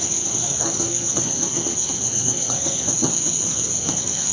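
A steady, evenly pulsing high-pitched insect trill goes on throughout. Faint short scratches of a marker writing on a whiteboard sound over it.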